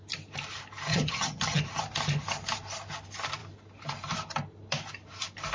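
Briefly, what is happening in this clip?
A long metal screwdriver scraping, rubbing and clicking against the plastic inside a Dyson vacuum cleaner head as it pushes a cleaning cloth around the brush-bar motor housing. The sound is an irregular run of sharp clicks and short scrapes, with a few louder knocks.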